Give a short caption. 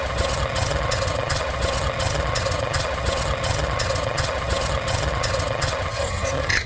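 Film projector running.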